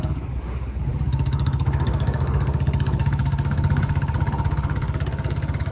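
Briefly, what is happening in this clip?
Motorcycle engine running while riding.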